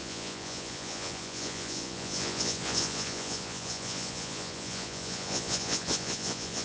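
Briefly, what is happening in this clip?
Whiteboard eraser rubbing across a dry-erase whiteboard in repeated wiping strokes.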